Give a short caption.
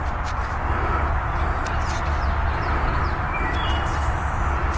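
Songbirds giving short, high chirps and whistles several times, over a steady low rumble. Light clicks of soil being crumbled and rubbed off a dug-up find in the hands.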